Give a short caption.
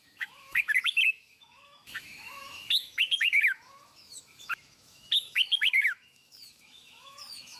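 Red-whiskered bulbul singing.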